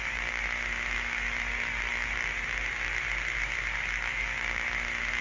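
Steady static hiss over a low mains hum: the noise bed of a played-back recording.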